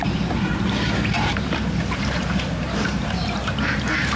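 Domestic ducks quacking, with a quick run of quacks near the end.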